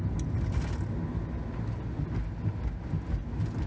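Steady low engine and road noise inside the cabin of a small van on the move.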